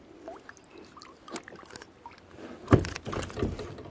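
Handling noises on a kayak: short knocks and clicks of the landing net and paddle against the hull, with water dripping and sloshing. A sharp knock a little past the middle is the loudest.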